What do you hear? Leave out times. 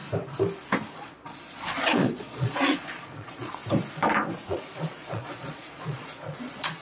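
A metal bar and scraper scraping and chipping set concrete off the edges of a steel block mould: irregular scrapes, with knocks and clacks between them.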